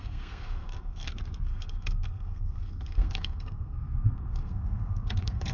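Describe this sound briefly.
A bunch of keys on a ring jangling and clicking as they are worked in a pickup truck's ignition on the steering column.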